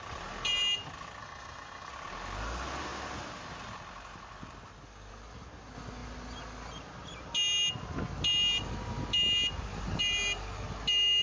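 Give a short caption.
Reversing alarm of a Cat 424B backhoe loader beeping.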